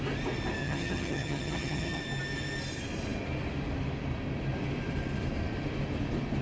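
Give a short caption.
Norfolk Southern freight train passing.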